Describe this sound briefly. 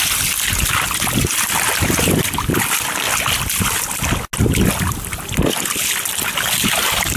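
Hands and feet sloshing and splashing through shallow muddy water in irregular splashes.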